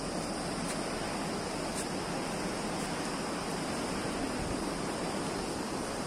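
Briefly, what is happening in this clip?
Steady rushing of a fast white-water river below.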